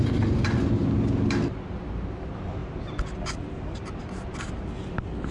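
A steady low hum that cuts off about one and a half seconds in, then scattered light clicks and crunches of people climbing a wire-mesh fence and moving crouched over loose construction gravel.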